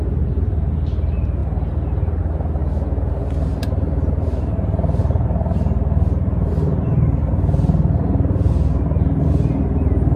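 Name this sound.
vehicle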